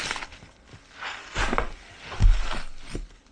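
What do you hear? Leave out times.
Thin clear plastic wrapping crinkling and rustling in several bursts as it is pulled off raw pork butts, with a few dull thumps from handling the meat on the counter.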